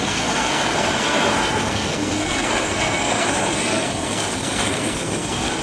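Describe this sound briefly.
Morbark HT1684 Predator tracked slow-speed shredder working under load: a steady heavy engine drone with the crunching and grinding of waste wood in the shredding chamber, an excavator loading it alongside.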